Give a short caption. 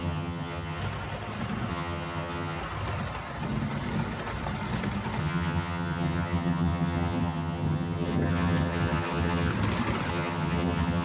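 N scale model train, a Korail locomotive pulling Mugunghwa-class coaches, running on the track. Its motor and wheels make a steady rattling hiss.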